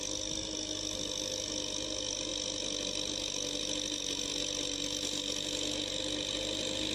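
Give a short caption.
Kubota tractor's diesel engine running steadily under load while pulling a plough, growing louder as the tractor comes closer.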